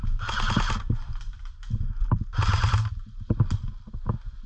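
An airsoft player's footsteps and kit knocking while moving through woodland, with two short rushes of noise about two seconds apart.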